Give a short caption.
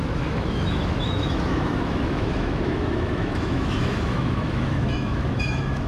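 Motorcycle riding along a town street: steady engine and road noise with wind buffeting the microphone, and a few short high-pitched tones breaking through now and then.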